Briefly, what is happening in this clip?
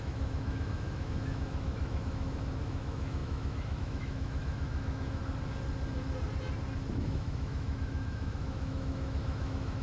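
Amtrak diesel locomotive idling with a steady hum while the train stands at the station, under low wind rumble on the microphone.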